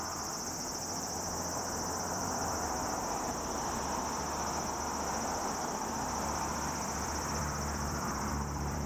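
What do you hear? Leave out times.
Steady road traffic noise from passing vehicles.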